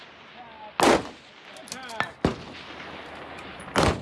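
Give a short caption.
Precision rifle fired repeatedly.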